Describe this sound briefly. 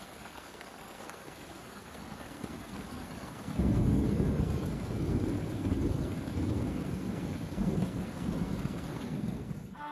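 Steady rain falling, heard from under a pop-up canopy.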